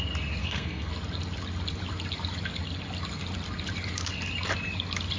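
Steady trickling water over a low hum, with brief high tones about three and a half seconds in and scattered light clicks.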